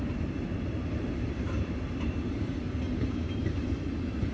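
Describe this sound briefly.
Red double-deck DB Regio regional train rolling past, a steady rumble of wheels on rails.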